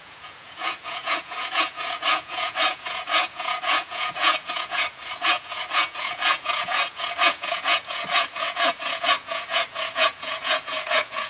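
Bow saw with a metal frame cutting through a dead log in quick, even back-and-forth strokes, several a second. The strokes start about half a second in and stop just before the end.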